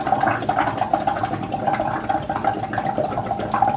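Air blown through a drinking straw into a bowl of soapy water, bubbling continuously as a mound of foam builds up over the rim.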